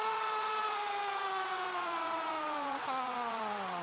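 A football commentator's long, drawn-out goal cry for the equaliser: one held shout that slowly sinks in pitch, with a brief catch about three seconds in.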